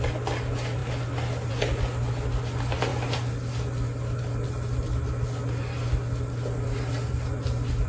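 OKU Bilbao shaving brush working soap lather: faint soft scrubbing with a few light clicks, over a steady low hum.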